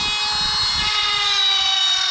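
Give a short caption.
Electric power tool motor spinning up and running at a steady high whine, its pitch wavering slightly.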